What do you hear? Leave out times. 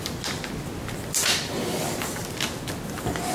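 Kami origami paper rustling and crackling as hands fold it and press along the creases: irregular short crinkles, with a few louder crackles.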